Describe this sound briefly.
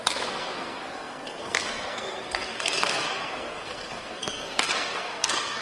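Badminton rally.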